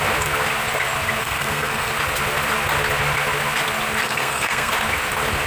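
Bananas being peeled by hand against a knife blade: faint scattered clicks and snaps of peel tearing away, with one sharper snap about four and a half seconds in.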